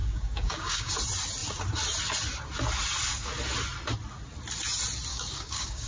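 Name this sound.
paper pages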